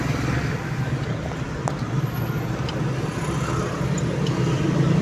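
Car engine and road noise heard from inside the cabin while driving: a steady low hum, with a single sharp click about two seconds in.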